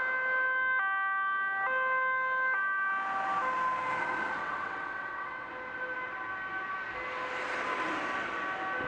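Dutch ambulance's two-tone siren, switching between a high and a low note a little under a second each: the warning signal of an ambulance on an urgent A1 run. It dips slightly about five seconds in, then grows again.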